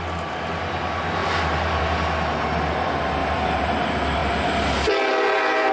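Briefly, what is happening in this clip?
Union Pacific SD70ACe diesel locomotive's air horn sounding a series of blasts.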